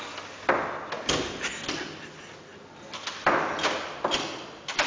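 Knocking and thuds on a wooden hotel room door: about ten sharp knocks in irregular clusters.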